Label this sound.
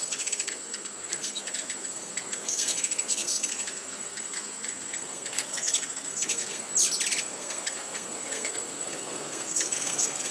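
hummingbird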